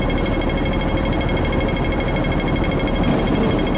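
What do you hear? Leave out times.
Audible pedestrian crossing signal ticking rapidly.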